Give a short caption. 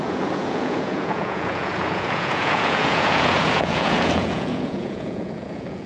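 Car driving on a highway, steady tyre and wind noise heard from inside the cabin. The level jumps abruptly a few times.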